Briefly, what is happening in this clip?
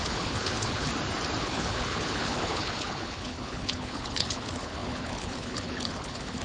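A rain shower falling on the sea and the boat: a steady hiss with scattered drop taps.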